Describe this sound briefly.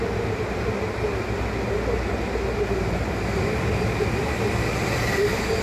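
Steady background rumble and hiss with a faint wavering tone running through it.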